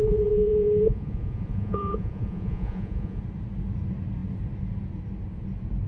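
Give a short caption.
Telephone ringback tone on an outgoing call.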